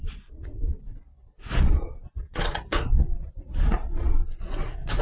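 Scone dough being cut and handled: a series of about six short rustling, scraping sounds with soft knocks as a fluted metal cutter is pressed through dough on a plastic cutting board and the cut scones are set into a parchment-lined air fryer basket.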